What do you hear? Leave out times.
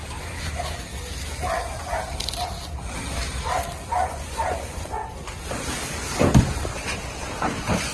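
Hand hammer striking the underside of old artificial turf. A single blow.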